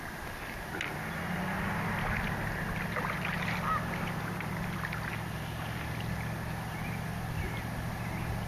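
A motor engine drones steadily at a low pitch, coming in about a second in, with a single sharp click just before it and scattered faint chirps and ticks over it.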